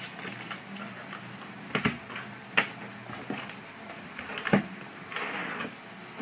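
Sheets of paper and a notebook being handled on a desk: soft rustling with several sharp taps and knocks as the stacks are set down and squared, the loudest about four and a half seconds in.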